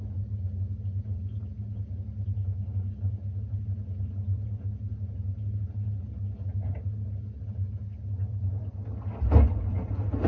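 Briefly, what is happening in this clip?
Siemens iQ700 front-loading washing machine in its main wash, tumbling wet shirts: a steady low hum.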